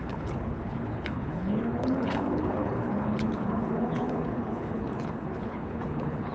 Neustadt, Hamburg, Deutschland - Tiny waves, humming of the city
Tiny waves clicking against the hull of a ferryboat